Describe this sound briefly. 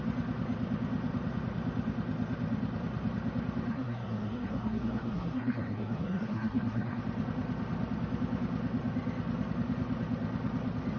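A boat's motor idling steadily with a fast even throb.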